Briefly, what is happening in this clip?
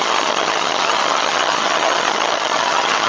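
Four 2213 brushless motors spinning 10x4.7 propellers on a scratch-built quadcopter.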